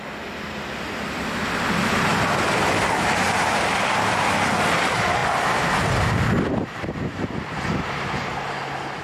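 CrossCountry Voyager diesel-electric multiple unit running through the station at speed: a rising rush of wheel and air noise, a heavy gust of wind on the microphone as the front passes about five and a half seconds in, then the coaches rushing by until the sound cuts off suddenly near the end.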